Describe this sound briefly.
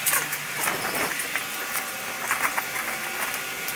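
Scattered light clicks and taps at irregular intervals over a faint hiss, the small handling noises of kit being moved about by hand.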